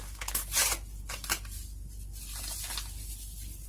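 A paper sachet of vanillin sugar being torn open, with a cluster of sharp rips and crinkling in the first second, then a couple of small rustles.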